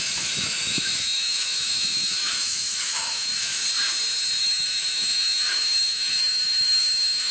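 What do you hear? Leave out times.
Steady hiss of steam from Union Pacific 4-8-4 steam locomotive No. 844 running at speed, with a thin high whine over it and frequent short clicks.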